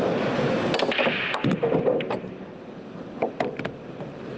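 Sharp clicks of pool balls and cue striking, several in quick succession and a few more shortly after, over low steady background noise.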